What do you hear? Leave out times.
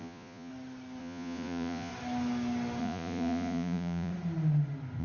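Toyota Corolla AE111's four-cylinder engine on a chassis dyno power run.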